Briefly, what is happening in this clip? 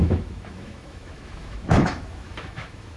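A few household knocks and bumps.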